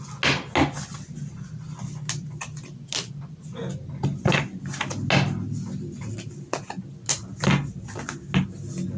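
Tarot cards being handled by hand: an irregular series of about eight sharp card snaps and taps, over a low steady hum.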